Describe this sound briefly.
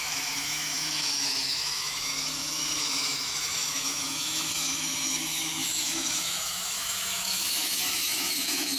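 Handheld angle grinder running steadily while being worked along the edge of a granite countertop slab.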